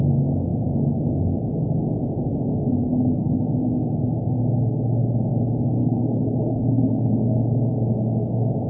Donut No., St. Louis, Missouri, USA - Donut No. 3
Geophone recording from Donut No. 3 by Fletcher Benton at Laumeier Sculpture Park captures heavy freeway traffic nearby.